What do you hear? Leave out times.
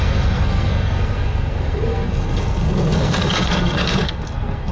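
Steel load-securement chains rattling and clanking against steel beams as they are handled and hooked on a flatbed trailer.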